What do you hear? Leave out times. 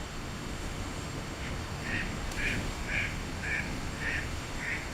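Ducks calling.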